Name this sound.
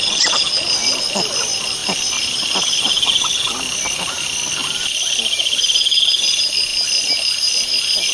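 insects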